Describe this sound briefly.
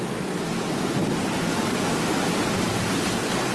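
Steady rush of a boat's churning wake and open-sea water, with wind buffeting the microphone and a low engine drone underneath as the boat runs.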